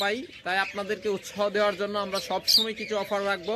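Rosy-faced lovebirds giving a few short, high chirps and squawks over a man talking.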